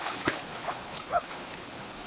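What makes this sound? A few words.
stream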